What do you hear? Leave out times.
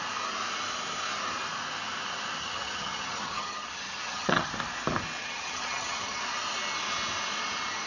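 Electric heat gun blowing a steady hiss of hot air onto an acrylic sheet to soften it for bending.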